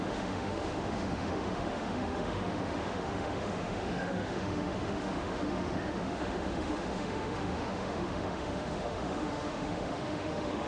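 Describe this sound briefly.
Steady low mechanical drone of a large indoor shopping-mall atrium, unchanging throughout, with a faint hum in it and faint distant voices.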